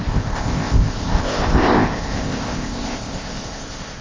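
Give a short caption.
Wind rushing over the microphone of a camera moving down a groomed ski slope, mixed with the hiss and scrape of edges sliding on hard-packed snow. The scrape swells and fades in repeated surges.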